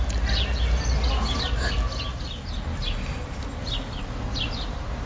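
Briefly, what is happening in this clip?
Small birds chirping, many short quick calls in a row, over a steady low outdoor rumble.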